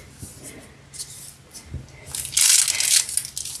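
Crinkly rustling of a piping bag being handled and squeezed, faint at first, then a louder rustle for most of a second past halfway.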